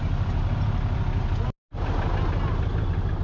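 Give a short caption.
Off-road vehicle's engine idling steadily.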